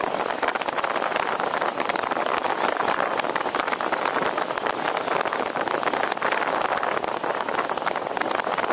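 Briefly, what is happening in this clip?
Steady rush of wind over a roof-mounted camera's microphone on a moving car, mixed with road and tyre noise.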